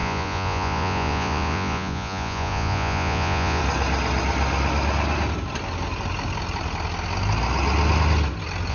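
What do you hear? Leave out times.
A Ford Bronco's engine running at low speed while crawling over rocks off-road.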